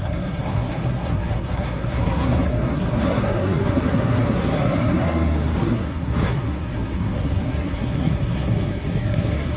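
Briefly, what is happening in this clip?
Classic Chevrolet Caprice engine idling steadily as the car creeps past at walking pace, a low, even rumble.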